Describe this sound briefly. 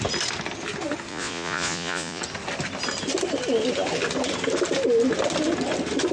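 Racing pigeons cooing over and over in their loft: low, rolling coos from several birds, coming in regular bouts in the later part, with a few short knocks along the way.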